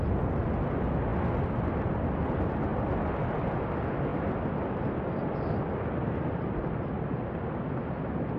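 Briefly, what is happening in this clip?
Open-pit mine production blast: the sequenced charges going off and the rock face heaving make one continuous heavy rumble that slowly fades.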